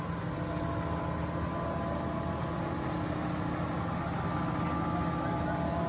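Tractor-driven forage harvester chopping standing green maize for silage: engine and cutter running together in a loud, steady drone with a few steady hum tones.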